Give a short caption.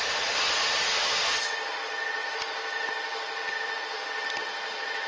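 A CastoDyn powder flame-spray torch spraying metal onto a motorcycle crankshaft half turning in a metal lathe.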